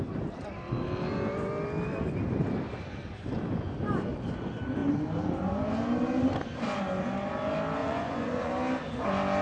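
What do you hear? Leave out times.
Ford Puma sprint car's engine revving hard on a timed run. The note climbs and drops back again and again as it changes gear and slows for the corners.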